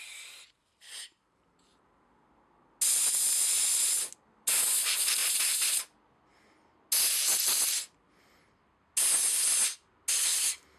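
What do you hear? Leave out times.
Aerosol spray can blown through a thin red extension straw into a small-engine carburetor's passages and jets, cleaning them out. A few short, quieter squirts come first.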